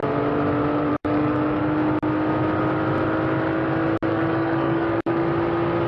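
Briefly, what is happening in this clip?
BMW E36 M3's straight-six engine under full throttle, heard from inside the cabin, its pitch climbing steadily through each gear.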